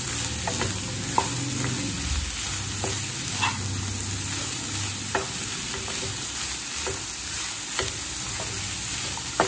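Shredded cabbage with carrot, peas and onion sautéing in a nonstick kadai with a steady sizzle, while a spatula stirs and turns it, making scattered light clicks against the pan.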